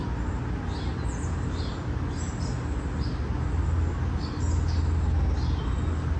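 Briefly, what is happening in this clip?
A siren wailing in the distance.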